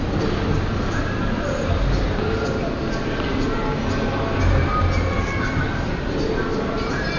inside the media exhibition imagining media @ zkm of the center for art and media technology in karlsruhe - sounds of different mostly interactive media installations
soundmap d - topographic field recordings and social ambiences
4 June 2010, ~11:00